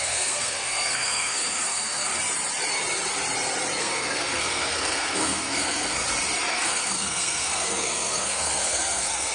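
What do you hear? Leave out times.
Handheld electric power tool with a sanding disc running steadily against pine wood: a constant high motor whine over an even abrasive hiss, with no break.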